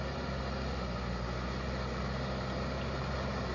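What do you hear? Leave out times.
JCB backhoe loader's diesel engine running steadily under load as the front bucket pushes soil, its pitch shifting a little as the load changes.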